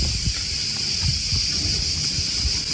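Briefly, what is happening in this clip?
Wind buffeting the microphone in irregular low gusts over a steady high-pitched hiss.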